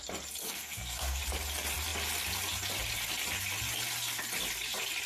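Whole garam masala, green chillies and a bay leaf sizzling in hot oil in a steel kadai, stirred with a spoon. The sizzle starts right away and grows louder about half a second in.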